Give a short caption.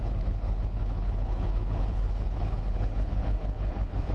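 Diesel train running with a loud, steady low rumble.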